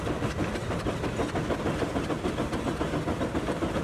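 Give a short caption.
J. I. Case 110 hp steam traction engine under load.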